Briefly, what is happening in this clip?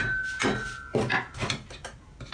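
Open-end wrench working the rusty bolts that hold a drill press column to its base.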